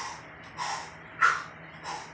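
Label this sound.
breathing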